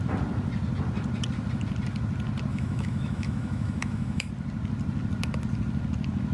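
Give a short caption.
A cat crunching dry kibble.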